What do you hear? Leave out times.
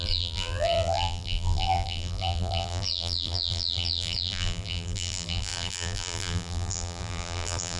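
A small bird calling.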